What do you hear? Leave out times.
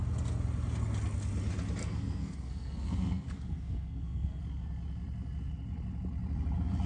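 Chevrolet K2500 pickup's 6.5 L Detroit turbo-diesel V8 running through a 4-inch straight pipe, with a faint turbo whistle.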